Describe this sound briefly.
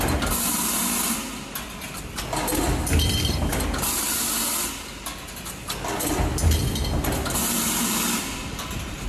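Sheet-metal stamping press line running, with the clatter and knocks of the dies and transfer working.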